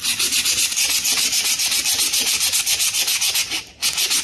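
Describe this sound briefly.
Sandpaper rubbed by hand over a small rusty steel pistol part, scouring off the rust.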